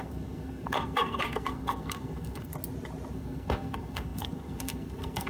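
Light, scattered clicks and taps of 3D-printed PLA plastic parts being handled and fitted together by hand, with one sharper click about three and a half seconds in.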